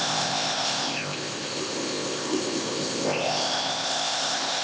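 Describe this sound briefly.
A small shop vac running steadily while a small electric saw runs in short spells.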